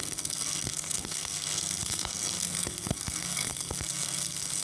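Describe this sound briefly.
Stick (arc) welding: the electrode's arc crackles and spits steadily as it fuses a steel hinge barrel to the frame.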